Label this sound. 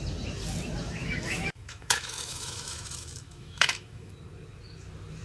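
match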